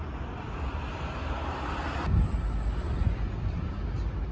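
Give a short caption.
Outdoor city ambience: a steady low rumble with a hiss over it. The hiss grows louder.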